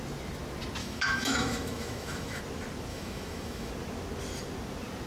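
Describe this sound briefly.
Sparse clinks and knocks of square steel tubing and small tools handled on a steel workbench.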